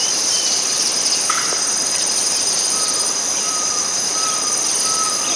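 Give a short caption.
Steady high-pitched drone of a rainforest insect chorus.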